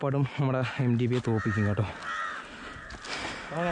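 A man's voice in short, quickly repeated shouts for about two seconds, then a crow cawing.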